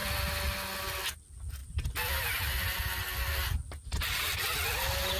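Cordless drill with a socket bit unscrewing a lawnmower engine's cylinder head bolts, running in three spells of one to two seconds each. Its motor whine dips briefly under load and then rises again.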